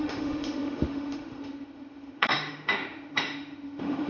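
Three ringing clinks of ceramic crockery on a stone tabletop, about half a second apart, over a faint steady hum.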